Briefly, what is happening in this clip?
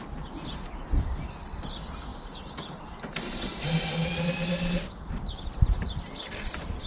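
Birds chirping throughout.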